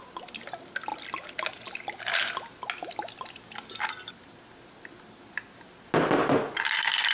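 Ice cubes clicking against each other in a tall glass, then vodka poured over the ice about six seconds in: a loud splash followed by a dense fizzing crackle as the liquid runs over the cubes.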